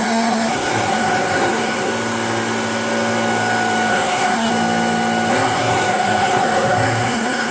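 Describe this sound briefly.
Shark upright vacuum cleaner running steadily on a carpet mat, a constant high motor whine over a lower hum that rises and falls as it is pushed back and forth. It is going over the mat to lift leftover carpet-powder residue.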